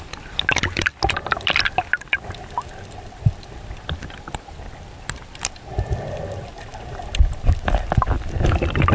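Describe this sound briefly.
Underwater sound through a GoPro housing: muffled water sloshing and gurgling around the camera, with scattered sharp clicks and knocks.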